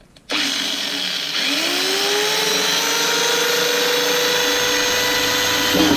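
An electric drill starts up about half a second in and bores into a grey plastic sewer-pipe tee. Its motor whine rises as it speeds up, holds steady, then begins to drop near the end.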